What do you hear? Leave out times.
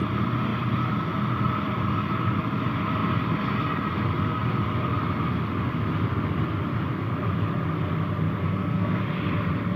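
Steady drone of a large motor engine, with several humming tones that drift slowly in pitch through it.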